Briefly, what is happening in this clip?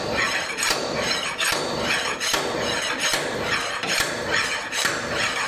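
Heavy slide hammer, about ten pounds, being worked on a blind pivot pin of a forklift tilt cylinder.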